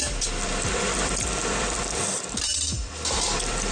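Cutlery clinking and scraping against plates while people eat, scattered small clicks with one louder clatter a little past halfway.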